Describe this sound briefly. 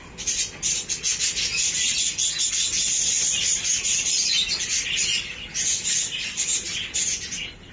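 Small birds chirping, many short high calls overlapping without pause.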